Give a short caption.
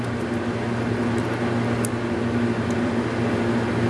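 A steady machine hum that runs unchanged throughout.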